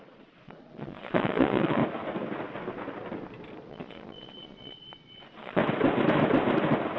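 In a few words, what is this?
rumble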